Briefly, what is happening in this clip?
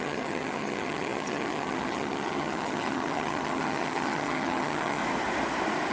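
The Tisza, a fast mountain river, churning over stony riffles: a steady rush of water.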